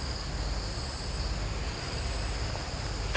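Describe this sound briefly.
Steady high-pitched chorus of insects.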